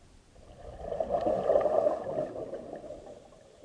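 Scuba diver's exhaled air bubbling out of the regulator, heard underwater: one surge of bubbling that swells about a second in and fades out over the next two seconds.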